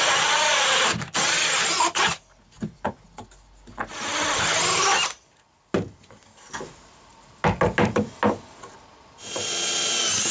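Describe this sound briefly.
A drill with a hole saw cutting into wood in short bursts, spinning up and slowing down between cuts.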